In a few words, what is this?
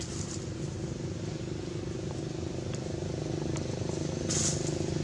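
vehicle engine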